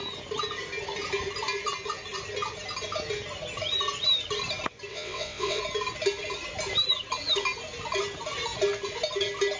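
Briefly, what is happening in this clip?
Bells on a moving flock of sheep and goats clanking and ringing continuously as the animals walk.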